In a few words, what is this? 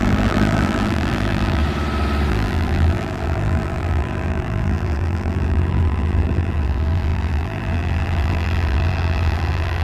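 tractor engine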